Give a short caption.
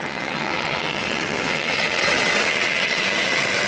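Jet airliner flying low overhead.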